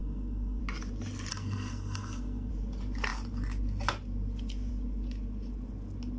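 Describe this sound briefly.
Small plastic toy kitchen pieces being handled and set down on a cloth.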